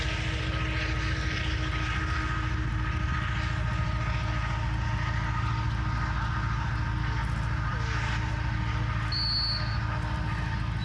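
Freight train rolling past: a steady low rumble with a constant drone of engine tones. About nine and a half seconds in, a short high-pitched whistle sounds once.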